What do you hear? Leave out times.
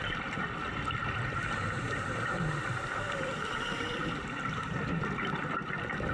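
Underwater sound from a dive camera.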